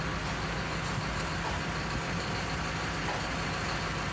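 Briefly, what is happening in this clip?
A heavy diesel engine idling steadily with a low, even rumble.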